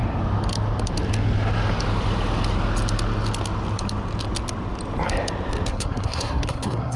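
Movement and handling noise on a low-carried camera crossing an asphalt parking lot: a steady low hum with a stream of sharp clicks and crackles.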